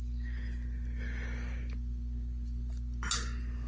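Shirogorov Quantum folding knife being closed by hand: faint handling, then a single sharp click about three seconds in as the blade snaps shut. A steady low electrical hum sits underneath.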